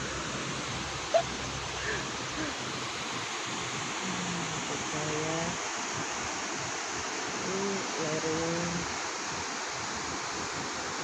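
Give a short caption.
Steady rush of a waterfall and a swollen, fast-flowing river.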